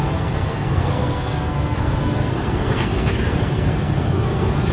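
Steady rumble of road traffic mixed with the voices of a crowd, with a couple of faint clicks about three seconds in.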